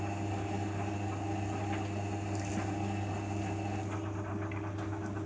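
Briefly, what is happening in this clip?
Beko front-loading washing machine on a 60 °C eco wash: the drum tumbles a sudsy load of towels, with water sloshing over a steady motor hum and small clicks.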